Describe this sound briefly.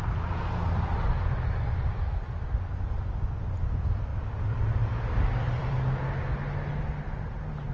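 Steady wind rumble on a moving cyclist's microphone, with road traffic passing.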